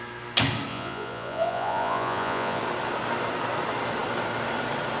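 The variable-speed spindle of a Southwestern Industries Trak DPM bed mill starting in low and back gear. A sharp click comes under half a second in, then the spindle winds up with a rising whine and settles into a steady, quiet run.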